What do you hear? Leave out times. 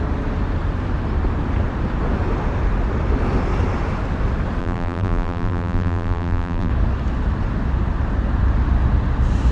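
Steady roadway traffic noise from cars on the Belt Parkway beside the shore path, with a constant low rumble and no distinct single events.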